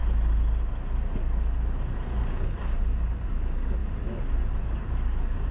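Steady low rumble of a semi truck's diesel engine, heard from inside the cab.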